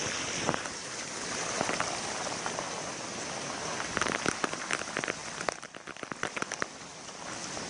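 Steady tropical-storm rain hissing down, with a run of sharp close drips and taps in the middle.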